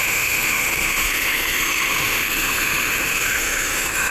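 Spring water pouring steadily from a metal pipe spout into a stone trough: a constant splashing rush.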